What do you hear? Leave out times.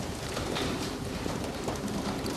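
Water spraying from a pole-and-line fishing boat's hull-side sprinklers and hissing onto the sea, over the steady hum of the ship's engine, with scattered knocks and clatters on deck.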